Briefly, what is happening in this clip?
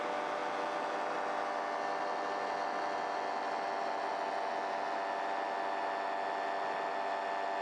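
Powered paraglider trike's engine and propeller running steadily in cruising flight: a loud, even drone that holds one pitch throughout.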